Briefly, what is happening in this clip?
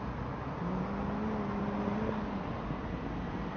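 Road traffic on wet streets: a steady wash of traffic noise.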